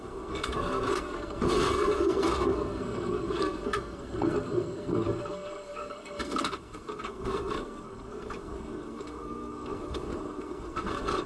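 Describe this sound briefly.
Tram running, heard from inside the driver's cab.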